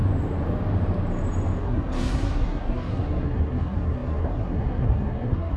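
Steady low rumble of traffic along the airport pickup roadway, with a short hiss about one and a half seconds in that fades out within a second.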